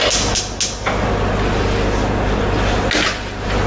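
Long-nosed gas lighter clicking about four times in quick succession as the gas stove burner is lit, then a single sharp click a little after three seconds.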